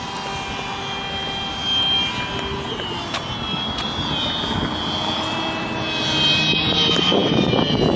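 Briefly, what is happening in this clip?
Electric motor and propeller of an RC flying wing whining.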